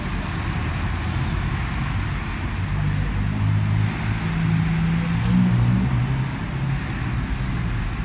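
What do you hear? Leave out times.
Busy road traffic at a roundabout: the engines of buses, minibuses and cars running and pulling through.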